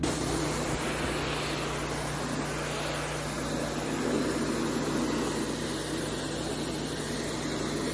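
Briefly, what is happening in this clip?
Pressure washer's motor running steadily.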